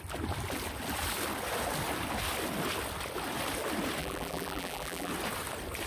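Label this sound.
water splashing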